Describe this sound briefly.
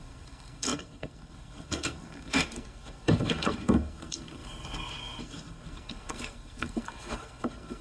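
Handling of baling wire and a cardboard sign box with hand wire snips: scattered light clicks and taps.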